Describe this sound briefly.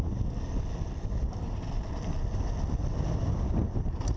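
Wind buffeting an action camera's microphone on a mountain bike running fast down a dry dirt trail, with the rumble of the tyres on the dirt.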